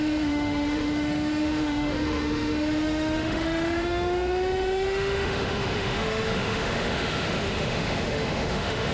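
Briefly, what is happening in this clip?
Honda CBR600RR's inline-four engine revving hard under way.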